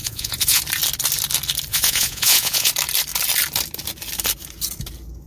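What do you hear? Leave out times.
Pokémon booster pack's foil wrapper torn open and crinkled as the cards are pulled out.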